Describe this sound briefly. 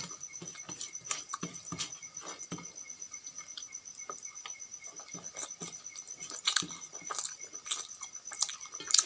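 Close-miked hand-eating sounds: fingers squishing and mixing rice with chutney on a steel plate, with scattered sharp clicks and taps of fingertips on the metal, and chewing. A faint steady high-pitched whine runs underneath.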